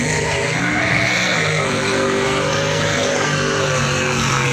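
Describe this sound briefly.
A large engine runs loudly close by, its revs dropping and climbing again several times.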